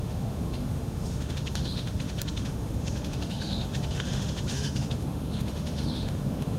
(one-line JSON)
{"title": "Kamay Botany Bay National Park, Kurnell, NSW, Australia - light rain in the afternoon", "date": "2013-06-01 15:00:00", "description": "recorded in kamay botany bay national park on the 1st day of winter. not far from where captain cook landed in 1770, where the gweagal people used to live.\nolympus ls-5.", "latitude": "-34.04", "longitude": "151.21", "altitude": "20", "timezone": "Australia/Sydney"}